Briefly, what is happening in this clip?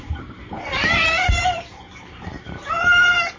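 Domestic cats meowing for their dinner: about seven long, drawn-out meows, each rising and falling in pitch, with short pauses between them.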